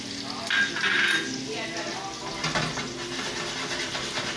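Breaded chicken cutlets sizzling in butter and oil in a stainless steel pan, with a utensil scraping and moving them against the pan; a louder stretch of scraping about a second in.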